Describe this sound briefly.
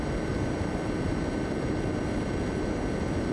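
Onboard sound of a radio-controlled model plane in flight: a steady whine from its motor and propeller over loud wind rush.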